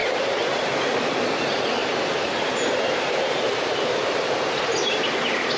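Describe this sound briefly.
Steady outdoor background noise.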